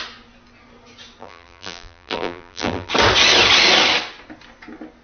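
A cordless power driver runs for about a second, backing out a 10 mm bolt, after a few small clicks and knocks of handling.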